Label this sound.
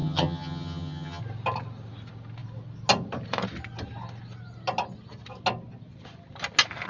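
wrench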